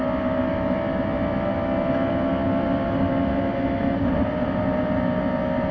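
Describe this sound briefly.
Audi R8 race car's V10 engine at full throttle, heard from inside the cockpit, pulling hard through the upper gears at over 200 km/h. The note is steady and slowly rising in pitch.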